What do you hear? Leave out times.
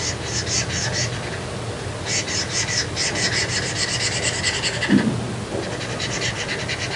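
Felt-tip marker scratching back and forth on paper while colouring in a shape.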